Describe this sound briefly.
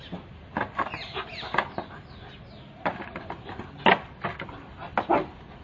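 A dog barking in short single barks spaced irregularly.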